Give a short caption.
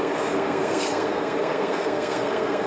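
Metal-cutting engine lathe running with a steady gear hum while the tool takes a cut on a bronze bushing, the chips scraping and crackling off the tool in bursts.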